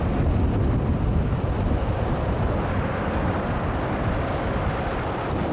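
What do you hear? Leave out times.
Steady wind noise buffeting the microphone of a camera carried on a moving bicycle.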